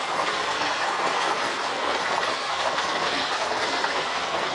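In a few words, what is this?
train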